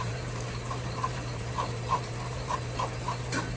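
Silicone spatula stirring a thick chocolate and peanut butter mixture in a stainless steel pot, making faint soft ticks about three times a second as it scrapes the pot, over a steady low hum.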